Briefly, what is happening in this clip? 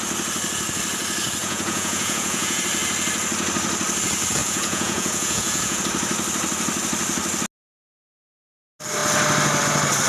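Bandsaw running steadily and cutting through a block of wood.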